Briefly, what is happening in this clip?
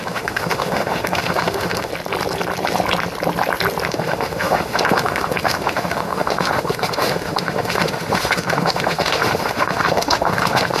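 Salt fish soup boiling in an aluminium pot, a steady bubbling.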